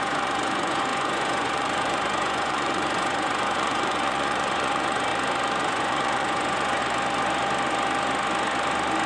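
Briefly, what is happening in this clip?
Standard 8 cine projector running: a steady mechanical whirr and clatter from the film mechanism.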